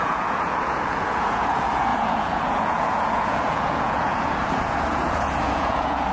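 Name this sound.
jet airliner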